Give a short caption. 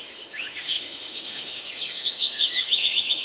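Several songbirds chirping and trilling, with quick falling runs of notes and a buzzy high trill.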